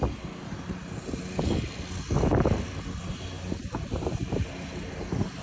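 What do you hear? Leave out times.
Engine of a Wright Stander ZK commercial stand-on mower running under load, growing steadily louder as the mower comes closer.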